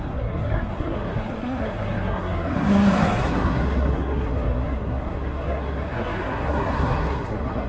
Lisbon, Marques Pombal, football final cup
Football_cup_final, Benfica, Lisbon, people, singing, yelling